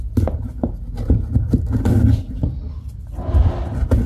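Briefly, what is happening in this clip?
Braided rope rustling and rubbing as it is pulled through and knotted around a plastic box handle, with scattered sharp clicks and knocks from the handle and hands. A low steady hum runs underneath.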